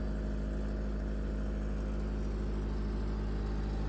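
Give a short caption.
Doosan 30 kVA diesel generator engine running steadily during a load bank test.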